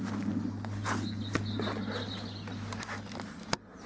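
Handling noise from a handheld laser rangefinder being held up against a camera lens: a few soft, irregular knocks and rustles, with a sharper click near the end, over a steady low hum.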